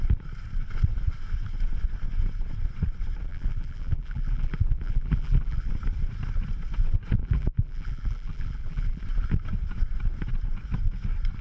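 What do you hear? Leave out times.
Mountain bike ridden over a rough forest trail: steady wind rumble on the microphone.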